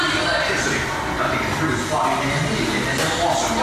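Indistinct voices talking, no words clear.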